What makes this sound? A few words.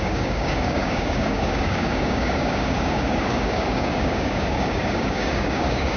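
freight train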